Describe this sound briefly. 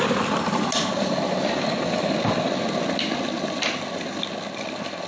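Electric kettle just off the boil.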